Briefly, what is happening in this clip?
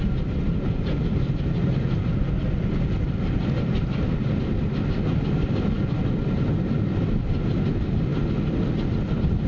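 Steam-hauled train running steadily at speed, heard from a carriage window: a loud, even rumble of wheels on the rails.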